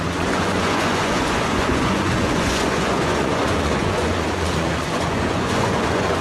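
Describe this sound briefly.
Sea waves washing against shoreline rocks in a steady rush, with wind buffeting the microphone.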